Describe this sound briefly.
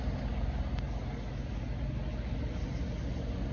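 Heavy diesel prime mover pulling a livestock crate trailer away and driving off.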